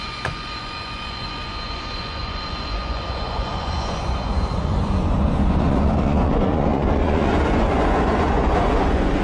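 Fighter jet engines: first a steady high whine, then the noise of a jet moving along the runway swells over several seconds, is loudest about two-thirds of the way through and eases off near the end.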